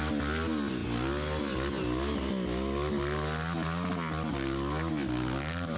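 Enduro dirt bike engine revving up and down, its pitch rising and falling about twice a second as the throttle is worked on a hard trail section.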